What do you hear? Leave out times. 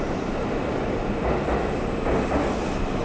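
JR East 651 series limited-express electric train departing and passing close by, its wheels clicking over rail joints and points.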